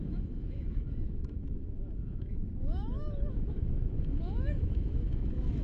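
Wind buffeting the microphone of a camera on a selfie stick during a tandem paraglider flight, a steady rumble throughout. A voice gives two sharply rising calls, about two and a half and four and a half seconds in.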